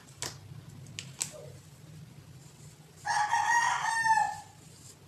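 A rooster crowing once, about three seconds in: a single call lasting about a second that falls away at the end. A couple of faint clicks come before it.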